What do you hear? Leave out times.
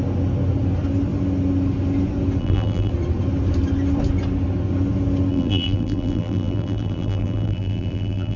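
Caterpillar 320C excavator's six-cylinder diesel engine running steadily under working load, heard from the operator's cab as the hydraulics dig and swing the bucket.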